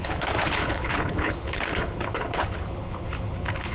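Clear plastic carrier sheet of a cut iron-on vinyl design crinkling and crackling as it is handled and laid onto a fabric garden flag. It is a quick run of irregular crackles that thins out to a few clicks near the end.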